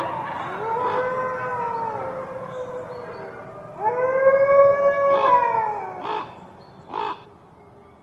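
Gray wolf howls: long, smooth, pitched howls that rise, hold and fall away, one about half a second in and a louder one around three and a half seconds in, then a few short, sharp calls near the end.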